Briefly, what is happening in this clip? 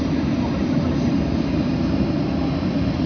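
Steady low rumble of jet aircraft and ground equipment on an airport apron.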